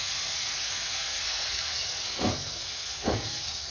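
Steam locomotive working, with a loud steady hiss of steam. From about halfway in come three heavy exhaust chuffs, roughly three quarters of a second apart.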